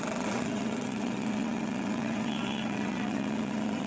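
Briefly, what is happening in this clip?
Key-started 186F single-cylinder air-cooled diesel engine of a 5.5 kVA generator in a sound-proof canopy.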